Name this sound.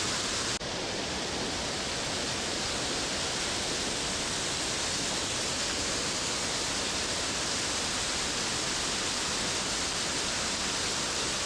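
waterfall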